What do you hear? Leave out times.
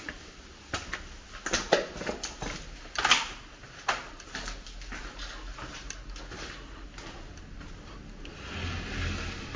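Footsteps crunching and scuffing over fallen plaster and debris on a hard floor, an irregular run of short clicks and crunches with a few sharper knocks, in a reverberant empty building.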